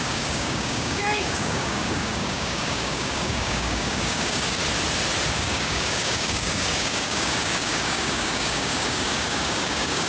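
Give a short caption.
Flood-swollen river rushing through rapids just below a bridge: a steady, loud rush of churning whitewater.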